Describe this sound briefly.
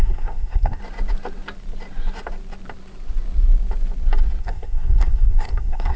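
Rapid small clicks and scrapes of hands screwing a spark plug, coated with anti-seize, into a small engine.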